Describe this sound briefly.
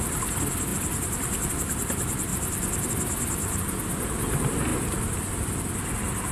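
Steady, high-pitched chirring of insects with a fine rapid pulse, faint throughout, with a few isolated soft clicks.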